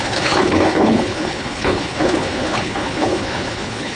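A spoon stirring a thick curry in a clay pot, with irregular scraping and sloshing strokes over a steady low hum.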